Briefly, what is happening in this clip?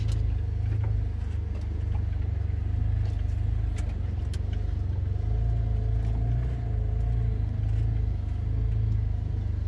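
Vehicle engine running low and steady with a deep rumble, heard from inside the cab while driving slowly over a rough, leaf-covered woodland trail.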